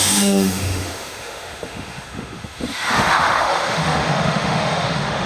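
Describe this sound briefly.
Single-engine propeller bush plane flying low overhead: loud engine and propeller noise that builds to a peak as it passes over, dips.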